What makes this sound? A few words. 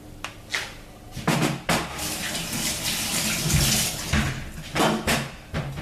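water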